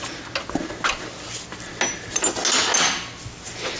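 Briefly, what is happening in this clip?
Hand tools and metal parts being handled during bodywork: irregular clinks, knocks and rattles.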